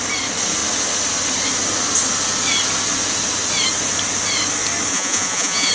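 Baby blue jays begging to be fed: short screeching calls repeated about once a second, over a steady high-pitched hiss.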